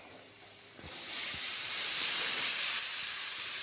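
Chopped white gourd landing in hot oil and fried spice paste in a stainless steel kadai: a sizzling hiss starts about a second in and keeps going as the wet pieces fry.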